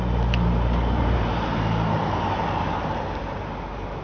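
A car passing nearby: a low engine hum with a rush of tyre noise that swells in the first second or so and then fades away.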